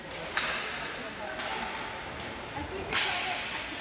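Ice hockey play on the rink: sharp cracks and scrapes of hockey sticks and skate blades on the ice. There are two loud ones, about half a second in and near the end, and a softer one between them, over faint voices of spectators.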